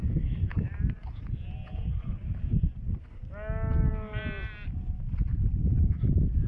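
Sheep bleating in a grazing flock: several short calls, the clearest two back to back about three and a half seconds in, the second higher-pitched, over a steady low rumble.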